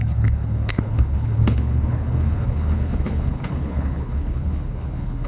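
Scattered light metallic clicks and taps as a socket on an extension is fitted to a 2JZ-GTE timing belt tensioner bracket bolt and turned by hand, over a low steady background hum.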